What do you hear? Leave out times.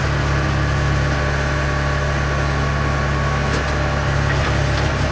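JCB backhoe loader's diesel engine running steadily at a low, even note while it handles a heavy steel frame.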